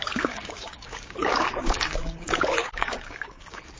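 Kayak paddle strokes in choppy lake water: splashing and dripping from the blades, with two louder surges about a second apart in the middle.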